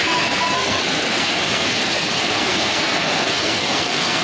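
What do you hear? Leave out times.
Steady rush of a wide curtain waterfall pouring down a cliff face into a rocky river, an even, unbroken roar of water. Faint voices come through it now and then.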